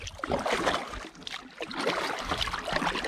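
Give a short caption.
Kayak paddle strokes splashing in lake water, with water sloshing against the plastic hull in an irregular, continuous wash.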